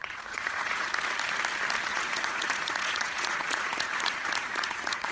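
Audience applauding, a dense crowd of hand claps that breaks out suddenly and holds steady.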